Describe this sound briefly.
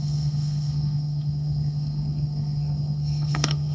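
Steady low hum of an electric trolling motor running.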